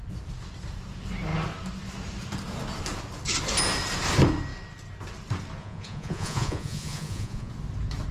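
A large cardboard box being shifted, scraped and torn open inside an enclosed cargo trailer, with rustling of cardboard and packing paper in several short bouts, the loudest about three and a half seconds in, over a steady low rumble.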